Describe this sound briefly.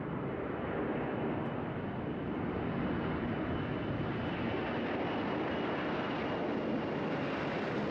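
Boeing 747 freighter's four jet engines at takeoff thrust as it rolls, lifts off and climbs past.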